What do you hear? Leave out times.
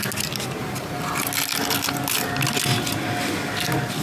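A pan-fried, charred banana-leaf parcel being peeled open by hand.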